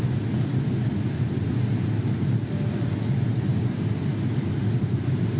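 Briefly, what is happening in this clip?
Steady jet airliner cabin noise on the approach to land: engine and airflow noise heard from inside the cabin, a deep even rumble at a constant level.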